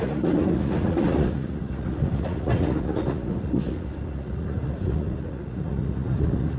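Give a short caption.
Inside a moving passenger train carriage: the steady low rumble of the train running, with intermittent clattering knocks from the wheels and car.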